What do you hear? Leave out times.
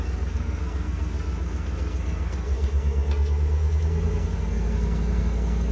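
Ram pickup truck engine idling steadily.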